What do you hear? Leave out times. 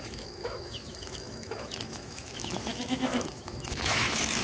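Bleating livestock.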